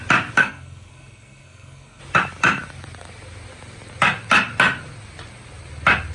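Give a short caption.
Hammer striking a wood chisel, chiselling into a piece of timber: sharp knocks in quick runs of two to five blows with short pauses between.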